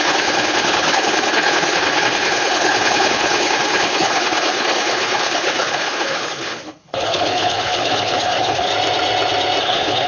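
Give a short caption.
Butterfly JH8190A portable sewing machine, the lower-bobbin type said to be the noisier kind, running steadily at speed.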